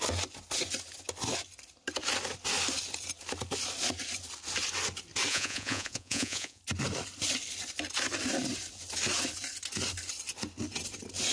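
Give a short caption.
Thick powdery frost being scraped and broken off the inside walls of a deep freezer, a continuous crunching and scraping with many sharp cracks.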